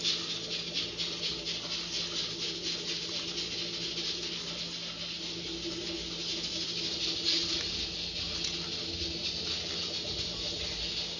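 Knife slicing a red bell pepper into thin strips in the hand, a run of small crisp cuts, over a steady low hum and a faint hiss.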